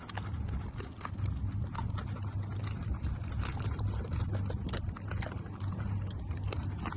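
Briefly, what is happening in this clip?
A Belgian Malinois pup and a German Shepherd pup eating raw food and kibble from stainless steel bowls: wet chewing and crunching with many sharp clicks of kibble and teeth against the metal bowls.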